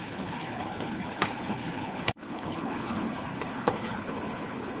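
Steady room noise with a few light clicks. The sound cuts out for an instant about two seconds in.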